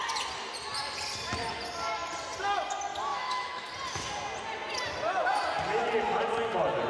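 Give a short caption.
People's voices in a large, echoing sports hall during a basketball game, with a basketball bouncing on the wooden court.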